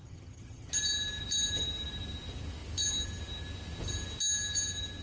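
Small metal bell struck about five times at uneven intervals, each strike sharp and leaving a clear, briefly ringing tone. The loudest strike comes near the end.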